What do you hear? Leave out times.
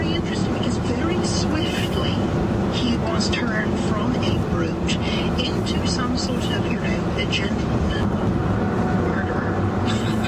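Steady road and tyre noise inside the cabin of a 2011 VW Tiguan SEL on 18-inch wheels with 50-series tyres, cruising at highway speed. Faint talk runs underneath.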